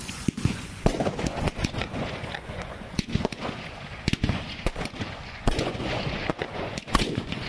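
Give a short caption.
Funke Kometenbomben 2 38 mm bomb tube (Goldcracker White) firing a series of shots.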